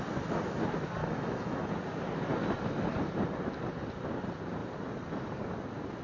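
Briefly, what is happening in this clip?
Onboard sound of a Suzuki Smash underbone motorcycle riding in town traffic: steady wind rush on the microphone over the running small four-stroke single-cylinder engine.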